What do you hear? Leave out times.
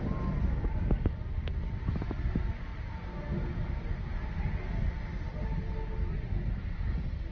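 Wind buffeting a camera microphone on a circling fairground ride.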